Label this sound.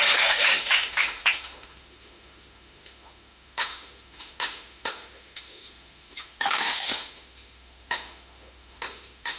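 rifle drill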